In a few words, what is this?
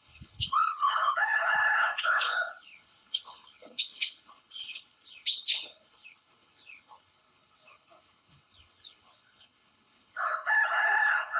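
rooster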